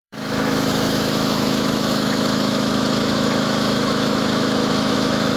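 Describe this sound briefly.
A fire truck's engine running steadily at a constant speed.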